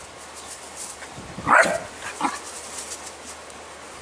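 A Tervuren shepherd puppy barks once, sharp and loud, then gives a fainter second yap about half a second later.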